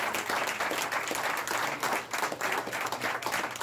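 Applause from a small group: many hands clapping steadily and densely.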